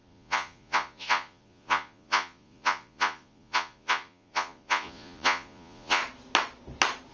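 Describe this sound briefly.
Tok sen massage.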